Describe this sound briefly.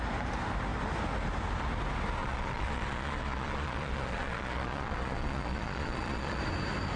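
Vienna city tram rolling past close by on curved street track, its steel wheels running on the rails, over steady road traffic noise.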